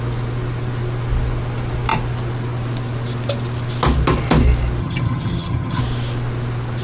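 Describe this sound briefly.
Small clicks and knocks of a hard drive's metal base being turned over, set down on a desk and touched by fingers.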